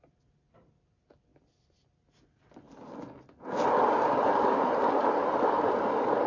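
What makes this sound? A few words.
hair dryer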